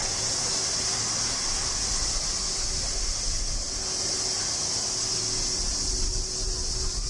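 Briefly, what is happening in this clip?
Jet engines of a Boeing 767 freighter running at taxi power as a low, steady rumble, under a continuous high-pitched insect chorus.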